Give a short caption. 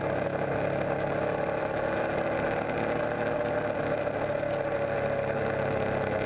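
Motorcycle engine running at cruising speed, heard from on the bike over steady wind and road noise. The engine pitch rises and falls gently.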